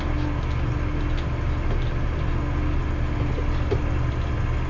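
Tractor engine running steadily at raised revs while driving a hay tedder as it turns hay, with a constant steady tone throughout.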